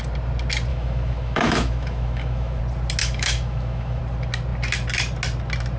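Metal parts of a quilting-frame sidearm bracket clicking and knocking as they are handled and fitted together: a handful of separate knocks, the loudest about one and a half seconds in, with a steady low hum underneath.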